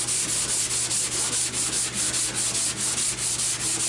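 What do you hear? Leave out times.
Sandpaper rubbed by hand in quick back-and-forth strokes over body filler on a car's steel dog leg panel: a steady scratchy hiss. This is the filler being sanded smooth.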